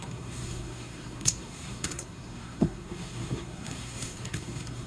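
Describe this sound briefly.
Plastic LEGO bricks clicking and clacking at irregular intervals as they are picked up off a table and pressed together, over a steady low hum.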